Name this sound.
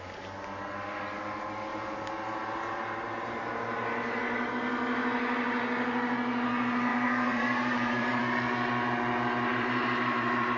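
scooter engine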